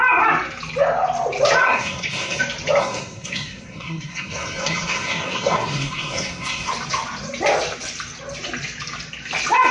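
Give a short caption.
Tap water running and splashing in a kitchen sink in spells during hand dishwashing, with several sharp clinks of dishes knocking together.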